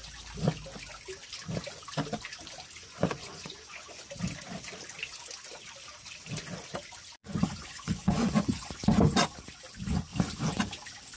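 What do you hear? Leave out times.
Water splashing and trickling, as in washing by hand at a tap or basin, with frequent knocks and clatters.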